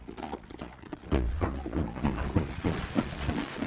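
Footsteps crunching on gravel. A loud low rumble of wind on the microphone comes in about a second in and lasts a couple of seconds.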